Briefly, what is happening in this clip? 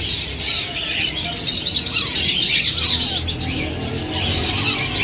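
Alexandrine parakeet chicks chirping without a break while being hand-fed: a dense stream of short high calls, with now and then a lower, sliding squeak.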